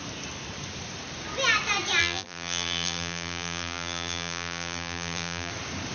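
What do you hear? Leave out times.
Steady rain falling on a rooftop: an even hiss of rain.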